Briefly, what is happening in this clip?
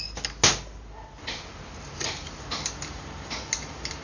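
Small metal clicks and scrapes of hands and a screwdriver working the brush holder caps on an old electric groove cutter's motor.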